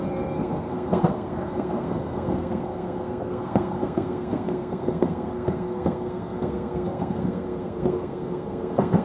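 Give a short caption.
Kintetsu local electric train heard from inside the car while running on the track: a steady rumble of wheels on rail with motor hum and a couple of sharp clacks from rail joints.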